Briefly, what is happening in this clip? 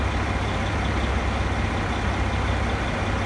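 Heavy crane engine idling steadily, a low rumble that holds level throughout.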